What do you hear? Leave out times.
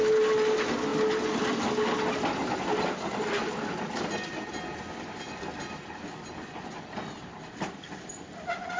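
Los Angeles Railway yellow streetcar running by on its track with a steady whine over a rumble. It is loudest as the car passes close and fades as it moves away.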